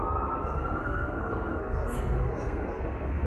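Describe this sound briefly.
Emergency-vehicle siren on a slow wail.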